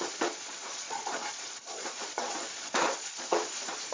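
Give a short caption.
Chopped onion and green chilli sizzling in oil in a metal kadai while a metal ladle stirs them, scraping and knocking against the pan in quick, irregular strokes over a steady hiss.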